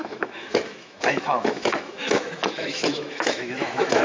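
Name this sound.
chess pieces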